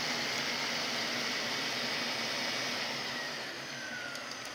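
A big electric drill spins the input shaft of an Eaton Fuller 18-speed Road Ranger gearbox, its gears turning in oil with the box in gear: a steady motor and gear whirr. After about three seconds it starts slowing, with a falling whine.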